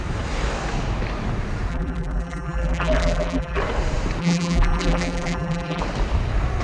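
Ice skate blades scraping and gliding on the ice during a pickup hockey shift, with wind rushing over the microphone and a few sharp knocks.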